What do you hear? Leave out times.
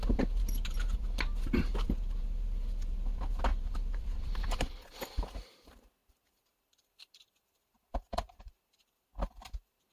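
Small clicks and light knocks of the plastic transmission housing and gears being handled and fitted, over a steady low hum.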